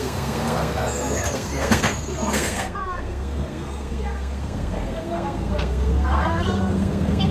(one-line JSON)
{"title": "Medellín, Belén, Medellín, Antioquia, Colombia - MetroPlus, recorrido estacion Los Alpes - La Palma.", "date": "2022-09-17 05:00:00", "description": "Es un paisaje muy contaminado auditivamente, donde hace alarde el constante bullicio humano y la maquinaria destinada para el transporte. Lo cual opaca casi totalmente la presencia de lo natural y se yuxtapone el constante contaminante transitar humano.", "latitude": "6.23", "longitude": "-75.60", "altitude": "1528", "timezone": "America/Bogota"}